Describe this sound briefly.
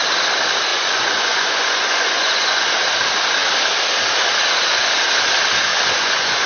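Steady outdoor hiss with a few faint high steady tones, broken by soft knocks and rustles as a lightweight tent's fabric and guylines are handled.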